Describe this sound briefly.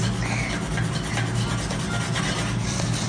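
Colored pencil scratching back and forth on paper as a drawing is coloured in: faint, with a few light ticks.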